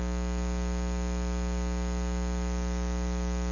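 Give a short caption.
Steady electrical mains hum with many evenly spaced overtones over a faint hiss, unchanging throughout.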